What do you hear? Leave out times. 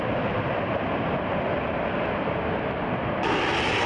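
F-35B Lightning II's F135 jet engine running loud and steady as the jet flies its display.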